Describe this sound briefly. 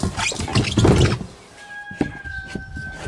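A large peeled zucchini handled and set down on a wooden cutting board.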